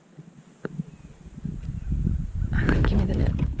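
A hooked bass thrashing and splashing at the surface beside a kayak as it is reeled in and netted. Under it, a rumbling handling noise on the camera microphone builds from about a second in.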